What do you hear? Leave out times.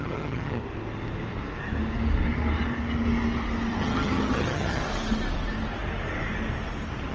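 City side-street ambience: a steady traffic hum.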